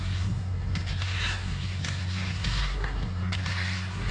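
Steady diesel engine hum from idling heavy equipment, under repeated scraping of rakes and shovels through loose crushed-stone gravel. A single sharp knock near the end.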